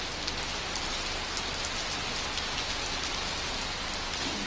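Rain falling steadily: an even hiss with scattered sharper drop hits.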